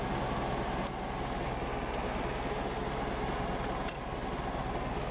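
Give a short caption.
Tractor engine running.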